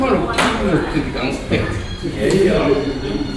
彰化聖王廟, Changhua City - play chess
Inside the temple, Bird call, The old man is playing chess